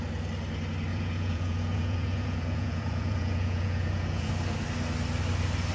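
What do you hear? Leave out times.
Vietnam Railways D19E diesel-electric locomotive approaching slowly, its engine a steady low rumble that grows louder.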